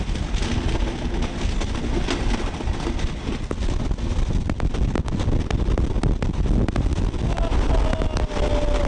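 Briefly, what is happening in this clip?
Passenger coach's steel wheels running at speed on broad-gauge rail, heard close up at the bogie: a loud, steady rumble broken by many sharp clicks and knocks.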